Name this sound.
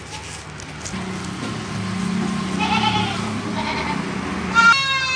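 goat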